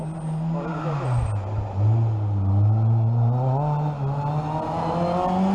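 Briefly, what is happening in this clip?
Rally car engine pulling hard up a hill stage.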